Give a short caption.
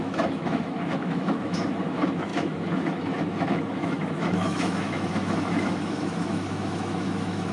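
Hotpoint NSWM 843C inverter-motor front-loading washing machine in its wash phase: the drum tumbling a full load of wet clothes, with water sloshing and the motor's low hum coming and going as the drum turns and rests.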